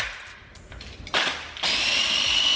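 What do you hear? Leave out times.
Small electric food processor pulsing to grind Oreo cookies into crumbs for a pie crust.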